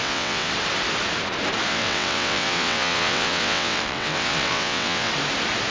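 Heavy rain falling on trees and the yard in a hurricane, a steady hiss.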